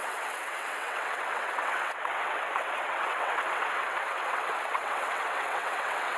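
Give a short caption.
Sea surf washing in and out around shore rocks: a steady rushing wash of water.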